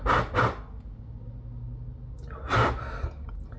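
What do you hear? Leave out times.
A person blowing short puffs of breath at a handheld device's display to clear dust off it.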